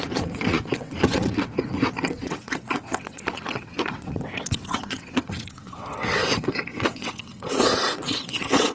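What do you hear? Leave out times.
Close-miked eating: crunching and chewing of a crispy breaded cheese pork cutlet, and slurping and chewing of cold spicy chewy noodles.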